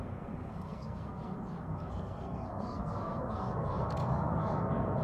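South African Airways Airbus A330-300 with Rolls-Royce Trent 700 engines on final approach, a low steady jet rumble that grows louder about two and a half seconds in as the airliner nears. Short, harsh bird calls sound repeatedly over it.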